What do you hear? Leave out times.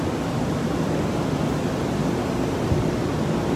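Steady rushing ambience of an underground train station platform with a faint low hum under it. No single event stands out.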